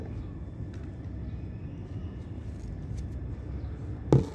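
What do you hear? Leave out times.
Steady low background rumble.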